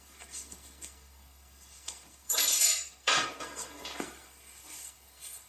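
Handling noises: a few light clicks and two short bursts of noise about two and a half and three and a quarter seconds in, over a steady low hum.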